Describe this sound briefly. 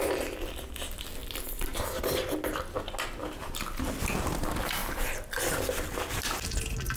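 A person chewing and biting cooked beef innards, with irregular sharp mouth clicks and short noisy bursts throughout.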